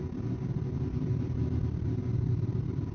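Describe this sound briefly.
Steady low rumble of background noise with no clear rhythm or change.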